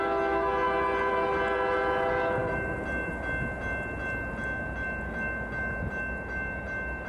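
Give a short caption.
RS3K air horn on CSX locomotive 559 sounding two long blasts, a short one and a long one, the grade-crossing signal.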